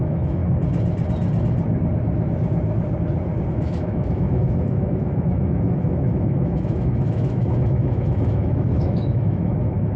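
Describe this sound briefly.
Steady low rumble of a Nuriro electric multiple-unit train running along the track, heard from inside the passenger car, with a few faint clicks and creaks.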